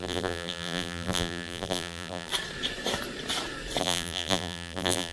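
Footsteps crunching on a forest trail at an easy walking pace, each step a short crackly crunch.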